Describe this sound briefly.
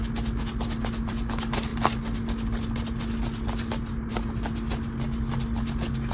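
Paper banknotes being handled and sorted, a dense run of rustling and small flicks of the bills, over a steady low hum.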